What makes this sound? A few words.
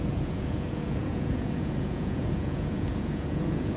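machine hum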